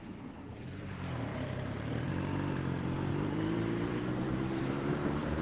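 A vehicle engine accelerating away from a stop, its pitch and loudness rising slowly and steadily from about a second in.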